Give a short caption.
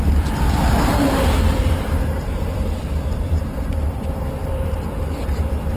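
Wind buffeting the microphone as a strong, steady low rumble, over road traffic.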